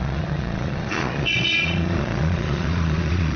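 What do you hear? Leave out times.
A motor vehicle engine running steadily with a low rumble.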